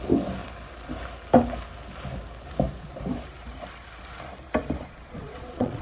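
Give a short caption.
Sliced peppers and onions stirred in a frying pan with a wooden spoon: irregular knocks and scrapes of the spoon against the pan over a faint sizzle.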